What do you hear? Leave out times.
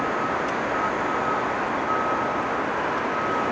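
Steady hum of construction machinery and traffic.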